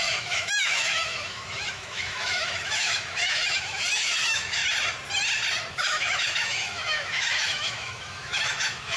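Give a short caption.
Cockatoo screeching: a long run of harsh, raspy calls in quick succession, one after another with only brief gaps.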